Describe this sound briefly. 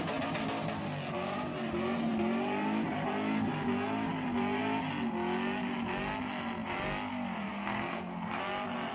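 Car engine revving hard while drifting on a wet surface, its pitch rising and falling over and over as the throttle is worked through the slide.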